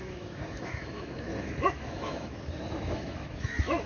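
A dog whining: one drawn-out, slightly falling call, then short yips about two seconds in and near the end, over a low steady rumble.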